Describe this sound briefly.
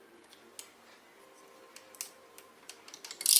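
LEGO plastic parts clicking and rattling as a brick-built mech's joints and limbs are handled and posed. Many small clicks.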